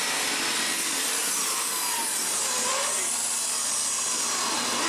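Power saw running steadily as it cuts wood, a continuous loud whir whose pitch wavers up and down.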